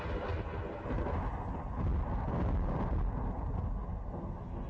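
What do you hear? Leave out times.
Loud rolling thunder.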